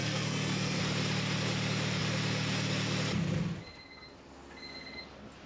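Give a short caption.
G23 VTEC swap engine idling hot.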